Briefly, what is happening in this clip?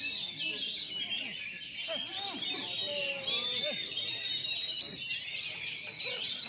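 Several caged oriental magpie-robins (kacer) singing at once in a contest, a dense, unbroken chorus of quick chirps and whistles, with people's voices murmuring underneath.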